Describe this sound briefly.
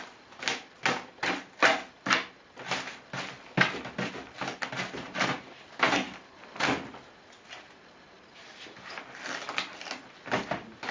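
Clear plastic wrapping being crinkled and torn off a parcel by hand: irregular crackles and rustles, with a couple of quieter pauses.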